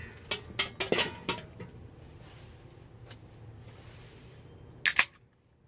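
Clicks and knocks of a metal grill lid and a drink can being handled, then a sharp double crack about four and a half seconds in: the pull tab of a beer can popping open.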